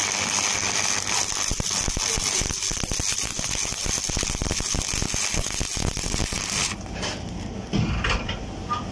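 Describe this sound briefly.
Stick (shielded metal arc) welding arc on a steel bar.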